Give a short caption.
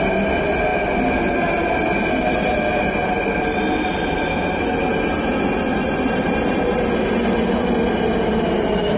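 Delhi Metro train running into the station.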